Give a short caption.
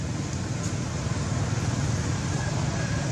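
Steady outdoor background noise, a low even rumble with no distinct calls or knocks standing out.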